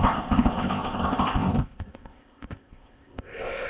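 KM hookah bubbling in its water base as a long draw is pulled through the hose, a rapid crackling gurgle that stops about two seconds in. Near the end comes a soft breathy exhale of the smoke.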